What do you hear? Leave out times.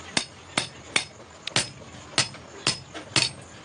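Hand hammer striking a thin iron rod on a steel anvil, bending the rod's end over into a loop.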